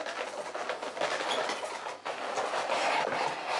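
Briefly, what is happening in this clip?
A cardboard toy box and its plastic packaging tray being handled and slid apart. There is continuous rustling with many small clattering knocks of plastic pony figures and accessories.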